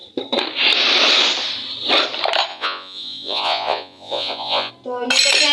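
Steel pots, a lid and utensils clattering and clinking in a run of short knocks, with a brief voice about four and a half seconds in.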